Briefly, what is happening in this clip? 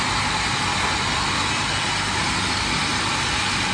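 Steady hiss and rush of steam venting from a stone-pot fish steamer under its woven conical lid as the fish steams.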